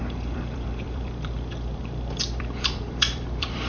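Wet mouth sounds of someone tasting a sip of tequila: about five short lip-and-tongue smacks in the second half, after a quiet start.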